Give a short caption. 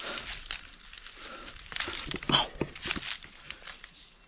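Irregular rustling and crackling, with scattered sharp clicks.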